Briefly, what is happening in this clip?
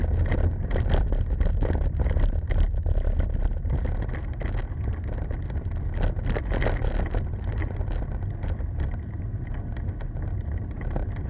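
Wind rushing over an action camera's microphone on a slow uphill bicycle ride, with rolling noise from the rough road shoulder and many small rattling clicks.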